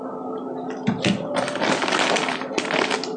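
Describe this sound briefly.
Plastic bubble mailer crinkling and crackling faintly as it is handled, with scattered clicks.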